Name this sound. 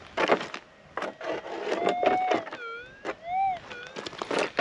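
metal detector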